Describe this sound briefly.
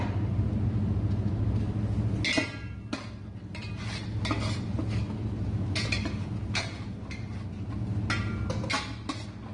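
A long metal spoon stirring and scraping in a stainless steel stockpot, with sharp clinks at irregular intervals, as flour is worked into browned vegetables to make a roux. A steady low hum runs underneath.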